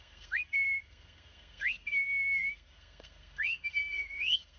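A man whistling to call a dog, three times: each whistle swoops up and then holds one note, and the last one rises again at its end.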